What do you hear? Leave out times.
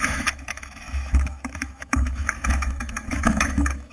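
Wind buffeting the microphone of a bike-mounted camera as a mountain bike rides a bumpy dirt singletrack, a deep rumble mixed with rattles and knocks from the bike over the ground.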